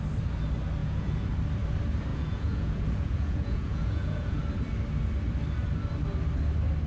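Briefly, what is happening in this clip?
Steady, loud low rumble of outdoor background noise at a waterfront, with faint distant voices.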